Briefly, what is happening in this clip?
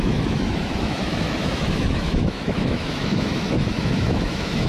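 Ocean surf breaking and washing in, a continuous rush, with wind buffeting the microphone.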